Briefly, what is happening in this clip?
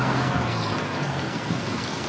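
Bus engine running on the road.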